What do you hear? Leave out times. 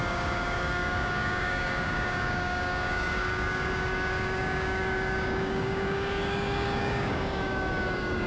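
Honda CBR600RR's inline-four engine running at steady high revs under wind rush.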